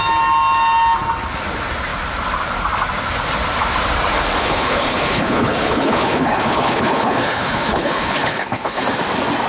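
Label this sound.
train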